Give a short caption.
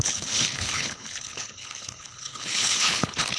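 Footsteps crunching through dry leaf litter, twigs and dead grass stalks, with dry stems rustling and snapping.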